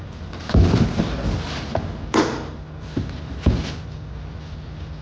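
Unboxing handling noise: the electric scooter's stem and handlebar knock against the cardboard box, with plastic wrap rustling. There are two heavier thumps, about a second in and just before four seconds, and a sharp rustle between them.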